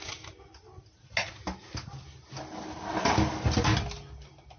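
Parchment paper rustling and knocks on a metal roasting tin as a raw whole chicken is handled and seated upright on a paper-wrapped support. A sharp knock a little over a second in, then louder rustling and handling with another knock around four seconds in.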